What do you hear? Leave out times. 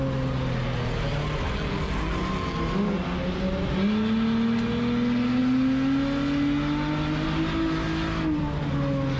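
On-board sound of an enduro race car's engine at racing speed, heard inside the stripped-out cabin. The pitch climbs steadily along the straights and drops off into the turns, several times over.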